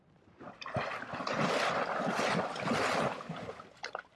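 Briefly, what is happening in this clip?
Scattered drips and small splashes as a horse drinks at a shallow waterhole.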